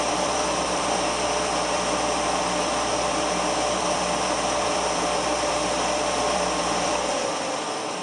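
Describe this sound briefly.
KUFO dust collector of the CNC router's chip removal system running with a loud, steady rush and hum.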